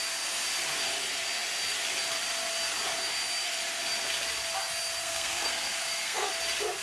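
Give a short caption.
Upright bagless vacuum cleaner running steadily as it is pushed over a hard floor, its motor giving an even whine over a rush of air.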